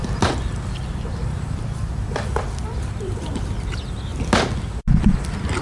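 Scattered sharp knocks and taps of a bamboo spit being handled and pushed through a whole plucked duck, over a steady low rumble. The loudest knock comes about four and a half seconds in, followed by a brief cut-out and a low thump.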